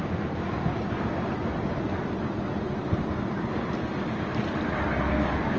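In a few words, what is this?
construction site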